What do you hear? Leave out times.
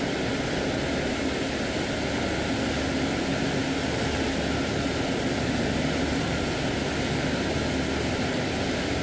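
Steady drone of food-processing plant machinery running.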